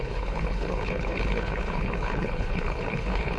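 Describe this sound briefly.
Bell 412 helicopter's twin turbine engines and main rotor running steadily, heard from a camera mounted on its tail boom, a loud constant sound with several steady whining tones over a heavy low rumble.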